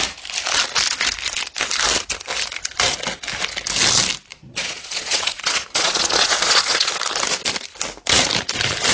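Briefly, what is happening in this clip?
Small plastic bags crinkling and crackling as hands squeeze and open them, in several long bursts broken by brief pauses.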